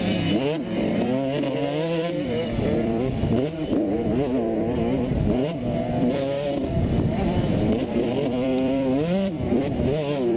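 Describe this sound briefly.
Suzuki RM125 two-stroke single-cylinder motocross engine being ridden hard, its pitch climbing and falling over and over as the throttle is opened and closed through the gears.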